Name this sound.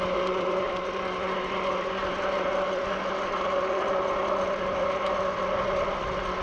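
e-bike motor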